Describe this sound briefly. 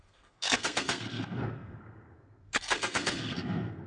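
Four shots from a Streetsweeper 12-gauge drum-fed shotgun, in two quick pairs.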